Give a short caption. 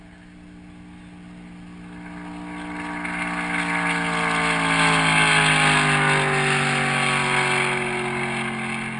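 Ski-race boat engines passing at speed.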